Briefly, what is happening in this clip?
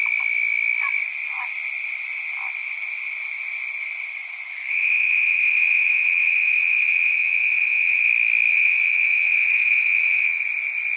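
Steady high-pitched trilling of a calling animal chorus.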